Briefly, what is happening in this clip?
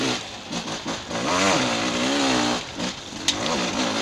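Dirt bike engine revving up and down, pitch rising and falling again and again as the throttle is worked on rough single track, with a hiss of wind and trail noise on the helmet microphone.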